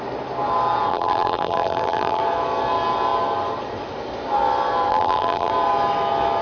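G scale model diesel locomotive's sound system sounding its horn: two long, steady blasts, the second starting about halfway through.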